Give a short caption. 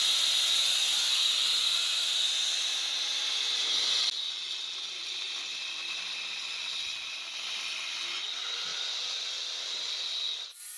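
An angle grinder fitted with two parallel blades cutting a twin-line chase into a brick and plaster wall.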